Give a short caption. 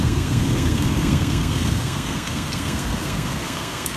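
Heavy rain falling steadily, with rolling thunder.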